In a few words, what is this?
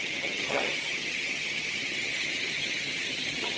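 component saw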